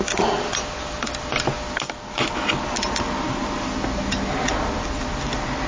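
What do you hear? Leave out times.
Irregular small metallic clicks and taps as a thin tool and a bob-weight spring are worked against the alloy housing of a BMW motorcycle ignition advance unit, hooking the spring onto its post.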